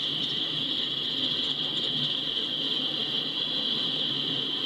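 Empty coal hopper cars rolling past at steady speed: a continuous rumble and rattle of freight-car wheels on the rails, with a steady high-pitched hiss above it.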